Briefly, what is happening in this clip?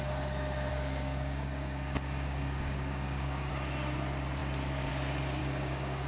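Protech P22 tracked post knocker's engine running steadily as the loaded machine drives along on its tracks.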